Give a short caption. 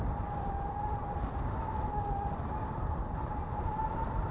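Wind buffeting the action camera's microphone in flight under a paraglider.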